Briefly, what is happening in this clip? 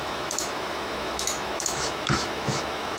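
Irregular, faint clicks of a computer keyboard and mouse, about twenty of them.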